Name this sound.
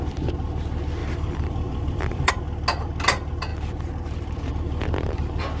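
engine idling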